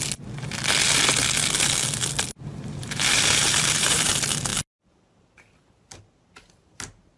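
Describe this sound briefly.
Blue foam slime packed with tiny beads being stretched and squeezed by hand: three long, loud crackling stretches.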